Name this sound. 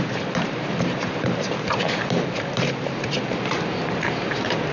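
spoon in pot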